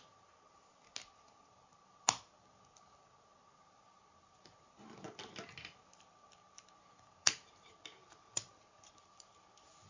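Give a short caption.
Plastic K'nex construction pieces clicking, snapping together and rattling as they are handled and assembled, with scattered sharp snaps and a few short bursts of rattling. A faint steady high hum runs underneath.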